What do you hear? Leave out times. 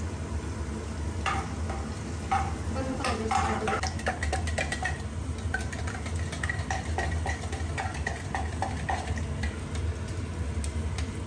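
Metal spoon clinking and scraping against a kadhai and a steel plate as chopped onion and peas are tipped into ghee with cumin and stirred, with frying sizzle beneath.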